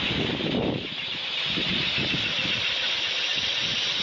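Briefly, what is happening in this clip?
Steady rushing hiss of water and wind around a catamaran under way at sea.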